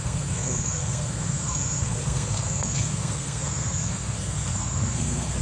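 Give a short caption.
Insect chorus outdoors.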